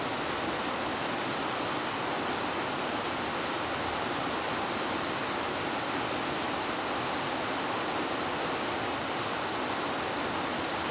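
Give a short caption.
Waterfall pouring in a wide curtain into a rocky pool.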